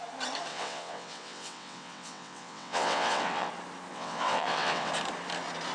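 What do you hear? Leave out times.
Caterpillar 345C L excavator's diesel engine running steadily under hydraulic load while its concrete crusher jaws crunch through reinforced concrete. Irregular cracks and crashes of breaking concrete and falling rubble ring out.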